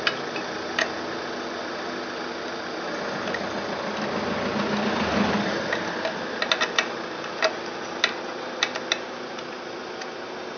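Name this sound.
machine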